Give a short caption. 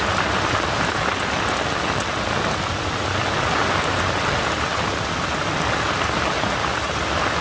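Steady rain: a continuous even hiss scattered with tiny sharp ticks of drops.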